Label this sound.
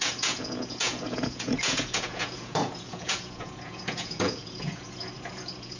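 cat toy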